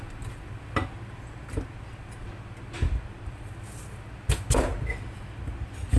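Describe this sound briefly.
Knife chopping food on a cutting board: about eight sharp, single chops at uneven intervals.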